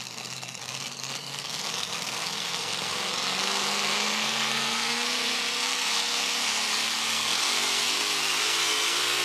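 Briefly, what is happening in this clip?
Supercharged engine of a modified two-wheel-drive pulling truck at full throttle under sled load.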